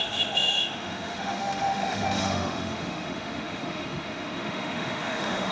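Steady street traffic noise heard while riding along a road, with a few short, high repeated tones in the first second.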